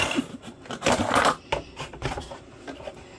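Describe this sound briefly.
Cardboard toy box and its cardboard insert being handled: scraping and rustling in a few short bursts.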